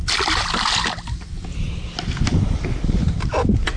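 A largemouth bass tossed back into the lake, hitting the water with a short splash about half a second in.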